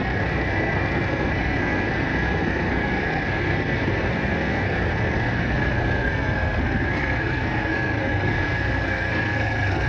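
Ducati 959 Panigale's 955 cc Superquadro L-twin engine running under way at about 75 km/h, with rushing air noise over the onboard microphone. In the last few seconds the bike slows and is shifted down from fourth gear to second.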